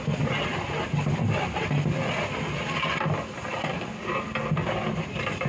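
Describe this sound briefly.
Onions frying in oil in a large metal biryani pot, a continuous sizzle, while a big flat metal ladle stirs them, scraping and knocking against the pot at an irregular pace.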